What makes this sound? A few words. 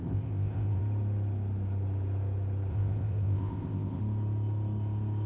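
boat engine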